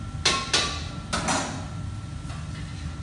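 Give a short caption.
Commercial kitchen at work: a steady low rumble.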